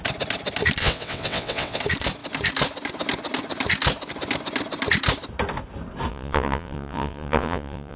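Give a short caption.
Monarch single-cylinder hopper-cooled stationary engine running, a fast steady clatter of its valve gear and magneto igniter.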